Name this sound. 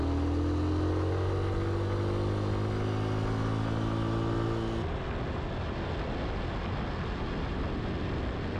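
motorcycle engine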